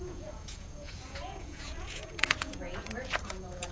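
A page of a hardcover picture book being turned, with a few sharp paper rustles about two and a half seconds in and again near the end. Soft, indistinct speech runs underneath.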